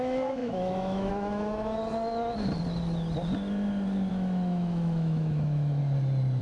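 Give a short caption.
Motorcycle engine with its muffler removed, leaving only the bare pipe, accelerating hard from a stop.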